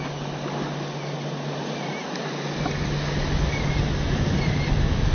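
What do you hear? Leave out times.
Wind buffeting the camera microphone over small surf washing onto the beach.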